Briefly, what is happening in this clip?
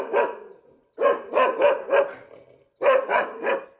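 Dog barking in three quick runs of three, four and three barks.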